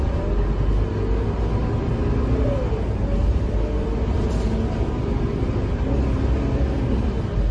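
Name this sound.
bus engine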